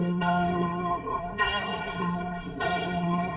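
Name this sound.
church bell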